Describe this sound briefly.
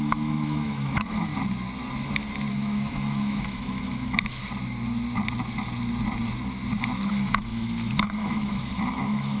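Sea-Doo personal watercraft engine running at speed, heard on board, its pitch rising and falling with the throttle over the hiss of spray.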